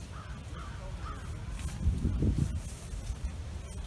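Several short, arched bird calls early on over a steady low outdoor rumble, with a stronger low rumble on the microphone about halfway through.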